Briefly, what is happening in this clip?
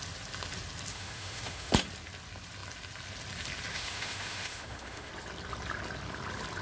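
Food sizzling and frying in a black iron kadai over a wood fire, stirred with a metal ladle.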